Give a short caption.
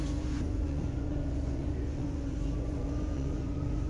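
Metro train running, heard from inside the carriage.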